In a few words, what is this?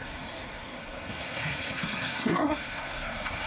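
toilet tank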